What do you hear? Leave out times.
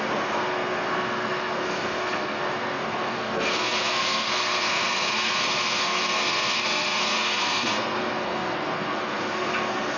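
Haas VF-2SS CNC vertical machining center running under power with a steady hum.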